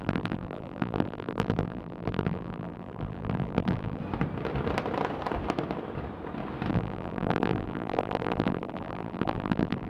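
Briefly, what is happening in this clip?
Fireworks display going off in a dense, continuous barrage of booms and sharp cracks, one burst overlapping the next.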